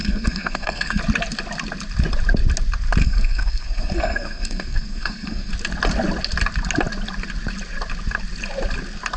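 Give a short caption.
Water gurgling and sloshing around a camera underwater, with scattered sharp clicks and crackles.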